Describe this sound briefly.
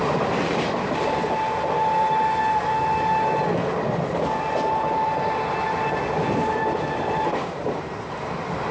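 ICF passenger coach running at about 128 km/h, heard from its open doorway: steady rushing wind and rail noise, with the wheels clattering over the track.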